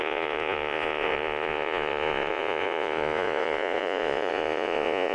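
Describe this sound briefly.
Electric drive motors and gearboxes of radio-controlled construction models whining and running.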